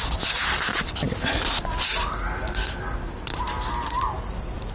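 Several short bursts of rustling and handling noise as the camera is moved through the plants, the loudest about half a second in.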